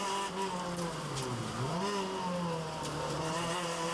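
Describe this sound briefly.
Peugeot 206 S1600's 1.6-litre four-cylinder rally engine heard from inside the cabin at full stage pace.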